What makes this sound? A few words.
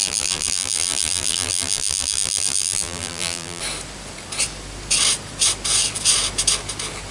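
marker pen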